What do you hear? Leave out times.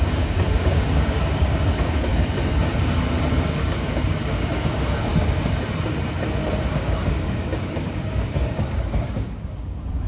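GBRf class 66 diesel locomotive hauling coaching stock past with a steady deep rumble.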